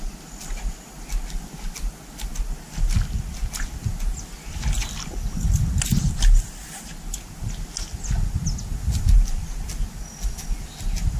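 Gusty rumble of wind on a GoPro microphone mounted on a kayak, with scattered light knocks and clicks and one sharper thump about six and a half seconds in.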